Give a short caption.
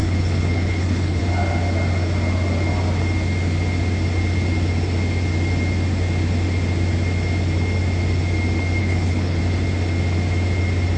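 Offshore platform machinery running: a steady, unbroken deep drone with a thin constant high whine above it.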